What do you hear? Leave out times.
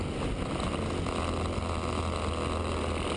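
Honda-engined Cadet kart's single-cylinder four-stroke engine running continuously at racing speed on track, its pitch rising and falling through the corners and straights.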